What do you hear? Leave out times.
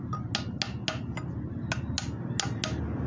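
Hammer tapping a steel drift against a Colt Diesel gearbox bearing to drive it off its shaft.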